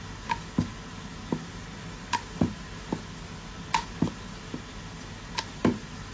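Wooden rolling pin and round wooden rolling board (belan and chakla) rolling out puri dough: about a dozen irregular wooden knocks and clicks, some sharp and light, some duller thuds.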